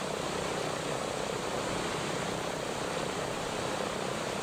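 A B-17's Wright Cyclone radial engine, the only one running so far, idling steadily, heard on old camcorder audio.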